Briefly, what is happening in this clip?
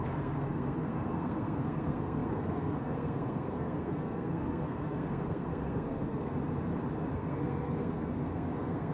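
Jet airliner cabin noise heard at a window seat in flight.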